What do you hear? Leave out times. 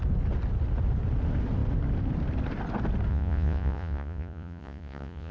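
Mountain bike ridden down a rocky trail: wind buffeting the camera microphone, with tyres rolling over loose stones and the bike rattling in frequent sharp knocks and clicks.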